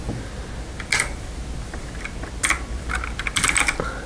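Typing on a computer keyboard: a few scattered keystrokes, then a quick run of several near the end.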